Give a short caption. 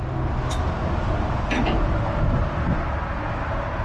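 Hand tools working on the hydraulic fittings of a tracked lift.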